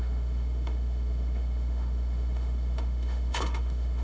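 A utility knife trimming waxed flax thread flush against stitched leather: a few faint ticks, then a sharper click near the end. A steady low hum runs underneath.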